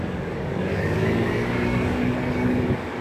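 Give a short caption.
Road traffic.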